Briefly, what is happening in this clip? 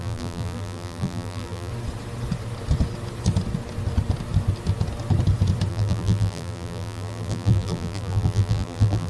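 Computer keyboard typing, faint, in quick runs of keystrokes with short pauses between, over a low steady hum.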